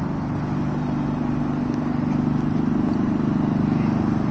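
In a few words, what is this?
mechanical hum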